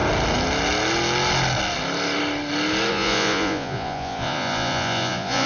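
Engine-swapped open race car driven hard: the engine's pitch climbs and falls about three times as the throttle is worked.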